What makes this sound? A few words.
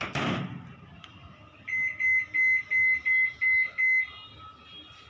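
microwave oven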